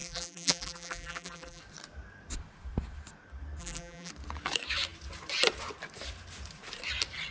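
Crinkling and tearing of the card and plastic packaging on a toy bubble-wand tube as it is handled and opened, heard as scattered small clicks and crackles, busiest about four and a half seconds in.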